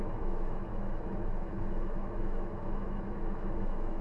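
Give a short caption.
A car driving steadily along a road: continuous engine hum and tyre and road rumble, with a few light ticks.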